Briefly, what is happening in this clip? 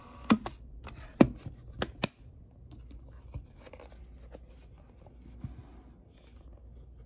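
Sharp plastic clicks and faint rubbing from handling a Sony SXF30 Sports Walkman cassette player as its cassette door is shut and its controls pressed.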